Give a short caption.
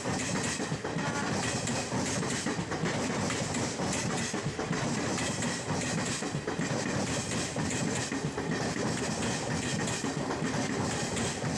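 Express passenger train passing close by at high speed behind a WAP-7 electric locomotive: a loud, steady rush of coach wheels on the rails with clickety-clack over the joints.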